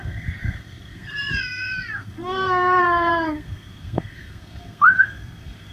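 Stray cats meowing to be fed: two drawn-out meows, the second lasting about a second, then a short, sharp rising squeak about five seconds in.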